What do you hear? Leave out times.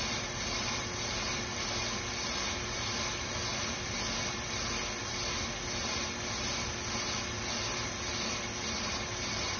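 Bench brake lathe's twin cutting bits shaving the faces of a spinning brake rotor, resurfacing it to true up the warp.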